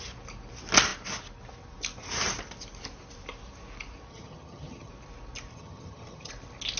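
Scattered small clicks and taps of handling at a table, with a brief paper-napkin rustle about two seconds in as hands are wiped, and one sharper click about half a second in.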